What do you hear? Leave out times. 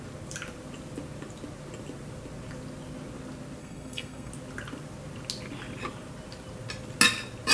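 Close-up eating sounds: scattered mouth smacks and clicks from someone eating rice and shrimp by hand, with a spoon clinking now and then on a ceramic plate, all over a faint steady hum.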